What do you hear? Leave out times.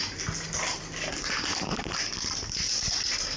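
Domestic cats meowing for their food: a few short calls among rustling and clicking.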